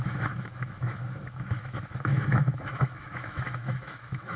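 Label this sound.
snowmobile engine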